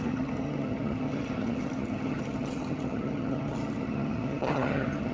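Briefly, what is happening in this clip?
Steady mechanical hum of cutting-room machinery.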